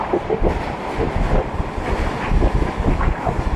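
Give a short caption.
Passenger train carriage running along the track, heard from inside: a loud, steady low rumble from the wheels on the rails, with irregular knocks and rattles.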